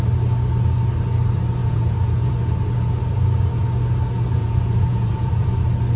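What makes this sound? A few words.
machine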